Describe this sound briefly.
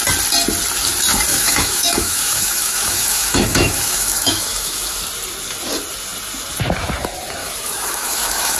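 Sliced onions and whole spices sizzling in oil and ghee in a cast-iron pot while a slotted spatula stirs them, with a run of scrapes and taps against the pot. The onions are being sautéed to soften, with salt just sprinkled on to help them along.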